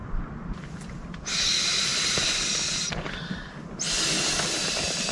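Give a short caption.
A person blowing by mouth into the valve of an inflatable camping pillow to fill it.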